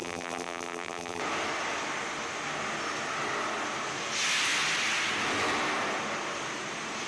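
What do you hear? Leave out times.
Loud industrial noise of a large steel pipe travelling on a roller conveyor in a pipe mill, with steady machinery rumble.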